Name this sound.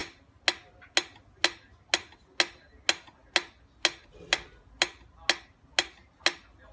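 metronome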